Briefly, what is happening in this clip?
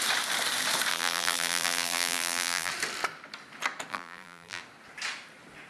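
Hail and heavy rain pelting a wooden deck, a dense, steady clatter.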